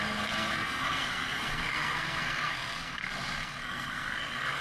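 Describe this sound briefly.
Many two-wheeled dirt bike engines revving together at a mass start.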